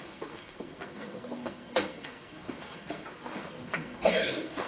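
A person coughs once, loudly, about four seconds in, over a few sharp clicks of pieces or clock buttons at the chess tables.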